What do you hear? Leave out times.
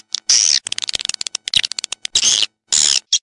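Swiftlet calling sound played as a lure for swiftlet houses: rapid chattering trains of clicks mixed with high, twittering chirps, some of them sliding downward in pitch.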